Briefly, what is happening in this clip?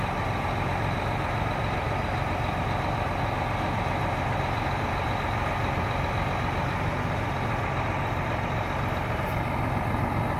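John Deere 8310R tractor's diesel engine running steadily while its hydraulics move the front dozer blade.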